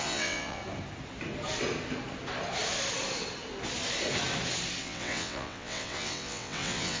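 Assembly-line work on electric hub motors: hand-held power screwdrivers run in repeated short hissing, whirring bursts, one longer about two and a half seconds in, over a steady low factory hum.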